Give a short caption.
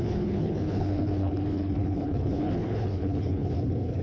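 Hallett long-deck flatbottom boat's engine running loud and steady under way, its pitch dropping and rising a few times as the throttle changes.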